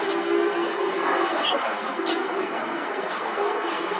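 A faint steady hum that breaks off and returns a few times, over light background hiss.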